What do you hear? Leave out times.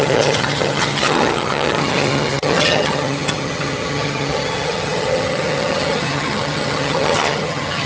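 JCB tracked excavator's diesel engine running as its hydraulic demolition grab tears into a brick house's roof.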